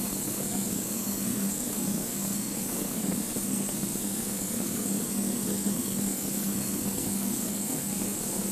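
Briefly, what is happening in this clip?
Cirrus SR22's six-cylinder Continental piston engine and propeller droning steadily inside the cabin, holding a constant power setting on final approach, with a steady hiss over it.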